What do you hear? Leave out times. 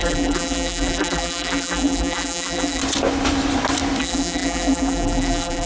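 Crinkling and rustling of a clear plastic bag around a plastic model kit sprue being handled.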